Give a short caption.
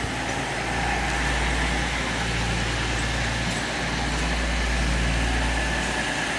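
Diesel engines of an East Midlands Railway Class 222 Meridian unit running in the platform.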